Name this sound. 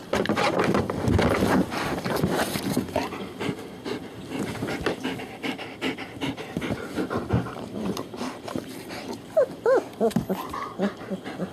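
puppy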